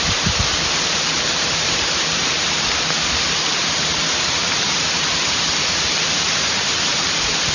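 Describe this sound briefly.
Heavy rain falling steadily on tiled roofs and streets, a constant even hiss.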